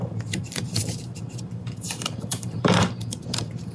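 Blue painter's tape being handled by hand and pressed around a wooden plane handle: crackling tape and small sharp ticks, with one louder, sharper noise near three seconds in.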